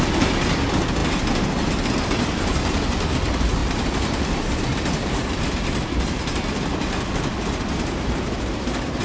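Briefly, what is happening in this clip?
A train rolling past with a continuous low rumble and rapid clatter of wheels over the rails.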